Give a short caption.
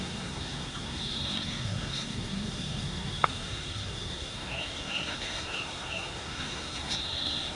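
Outdoor rural ambience.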